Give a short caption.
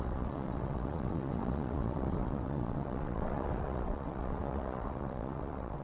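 Steady low rumble of distant city traffic, an even wash of noise with no distinct events.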